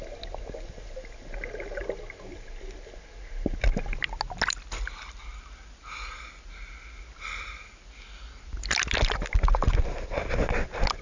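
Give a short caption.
Underwater sound of a scuba diver breathing through a regulator.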